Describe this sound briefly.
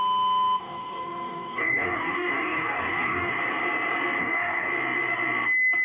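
Computer boot data played off a vinyl record.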